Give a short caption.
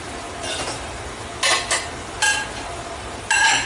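Stainless-steel bowls, pans and plates clattering and clinking against each other as they are handled and stacked into a dish rack.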